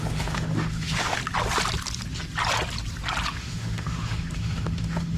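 Shallow field water splashing and sloshing irregularly as hands grope through it for fish, with a steady low hum underneath.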